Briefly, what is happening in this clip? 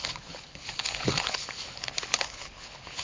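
Brown padded paper mailer envelope being torn open and handled, the paper crinkling and tearing in irregular rustles.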